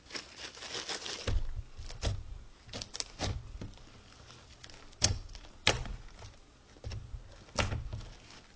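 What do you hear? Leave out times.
Green textured slime being stretched, pressed and squeezed by hand, giving off irregular crinkly, crackling clicks and pops.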